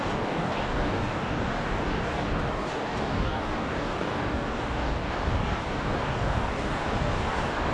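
Steady rushing of the Schuylkill River in flood, swollen well above its normal level, with a little low wind rumble on the microphone.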